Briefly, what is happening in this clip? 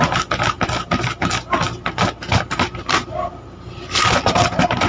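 A bundle of paper banknotes waved as a hand fan, rustling and snapping in quick dry ticks.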